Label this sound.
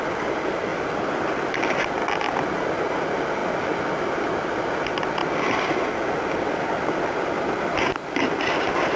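ambient noise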